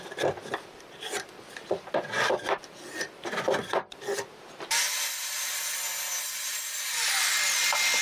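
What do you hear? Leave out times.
Resanta sliding miter saw cutting through a wooden beam in three spells.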